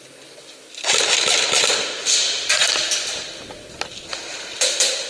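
A quick run of sharp clicks and knocks about a second in, followed by scattered single knocks.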